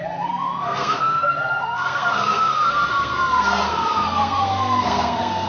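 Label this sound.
siren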